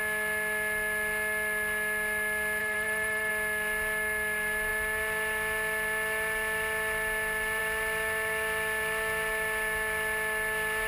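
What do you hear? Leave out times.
Electric motor and propeller of a Dynam Hawk Sky RC plane whining steadily, heard up close from the onboard camera.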